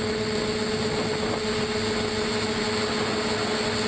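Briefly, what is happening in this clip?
Bluebird tricopter's motors and propellers running with a steady hum, heard from the camera mounted on the craft.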